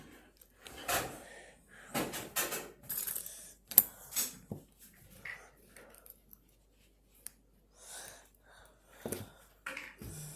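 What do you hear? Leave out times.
Plastic Lego bricks clicking and clattering as they are handled, sorted and pressed together, in many short irregular clicks.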